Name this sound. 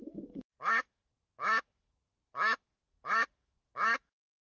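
pigeon, duck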